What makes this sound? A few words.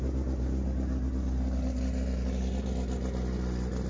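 car engine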